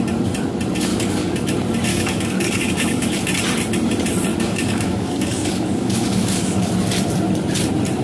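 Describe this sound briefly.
Paintbrush being drawn along a plaster wall edge: a run of soft, scratchy brush strokes, coming in clusters, over a steady low hum.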